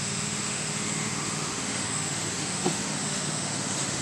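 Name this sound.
lawn mower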